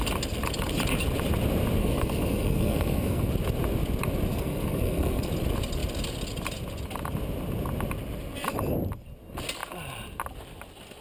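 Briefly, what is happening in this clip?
Wind rushing over a helmet-mounted action camera's microphone as a mountain bike rolls fast down a dirt singletrack, with clicks and knocks from the bike rattling over rough ground.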